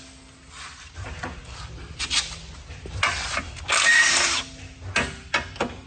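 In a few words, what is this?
power tool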